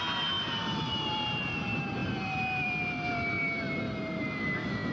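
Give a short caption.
Harrier's Rolls-Royce Pegasus jet engine winding down: a whine falling steadily in pitch over a rushing engine noise.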